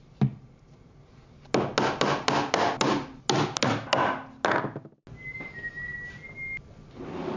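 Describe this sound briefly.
Small hammer tapping wooden dowels into holes in a plywood drawer bottom: a quick run of sharp strikes.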